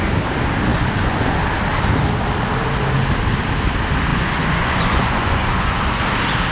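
Wind buffeting a helmet-mounted action camera's microphone while riding a bicycle, a steady low rumble mixed with road and city traffic noise.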